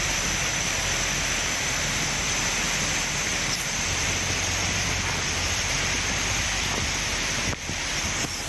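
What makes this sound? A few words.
ambient noise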